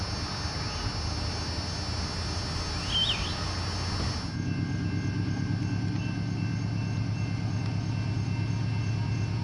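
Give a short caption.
CSX diesel freight locomotives approaching with their engines running, and the lead unit's air horn sounding a chord of several notes.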